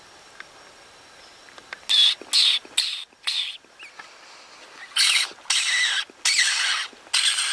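A hunter's mouth squeaks, a string of short, loud, high squeaks in two bunches starting about one and a half seconds in. They mimic a distressed small animal and are used here to call a coyote back toward the hunter.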